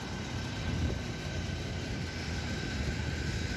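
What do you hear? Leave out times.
Airport ramp noise: a steady engine drone with a thin high whine.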